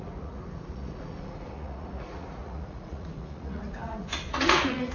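Metal fork scraping and lightly clinking against a bowl as zucchini-noodle pasta is tossed and forked up for tasting. A short, loud vocal burst comes about four and a half seconds in.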